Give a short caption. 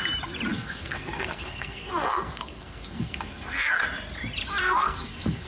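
Frogs calling from the water.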